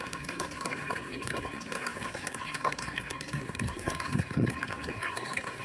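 Water trickling steadily from a float-ball valve into a solar water heater's inlet tank, set to a low flow. The tank is filling toward the level where the float ball shuts the valve.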